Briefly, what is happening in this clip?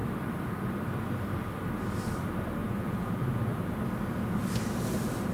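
Steady low rumble of road traffic and idling vehicle engines.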